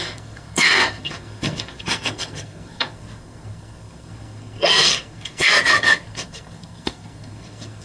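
A woman sniffing hard through her nose in short, sharp bursts: two about a second apart at the start, a few smaller ones, then another pair about four and a half to five and a half seconds in.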